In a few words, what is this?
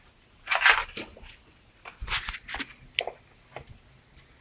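handling noise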